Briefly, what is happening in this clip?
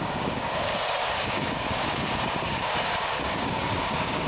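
A long freight train of covered wagons rolling past with a steady rumble and a dense, irregular clatter of wheels over the rails.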